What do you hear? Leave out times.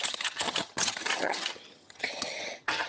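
Shiny plastic wrapper of a hockey trading-card pack crinkling as it is opened and the cards are slid out.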